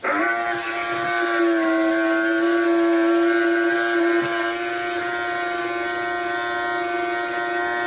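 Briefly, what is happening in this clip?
Small electric motor driving a scale model ferry's bow visor slowly closed.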